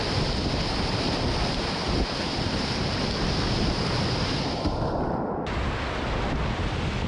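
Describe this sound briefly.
Whitewater rapids rushing and splashing around a kayak, with wind buffeting the helmet-camera microphone.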